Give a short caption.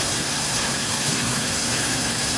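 1979 Pontiac Trans Am's 403 (6.6 L) V8 idling steadily under a high hiss from the engine bay, running quietly and smoothly.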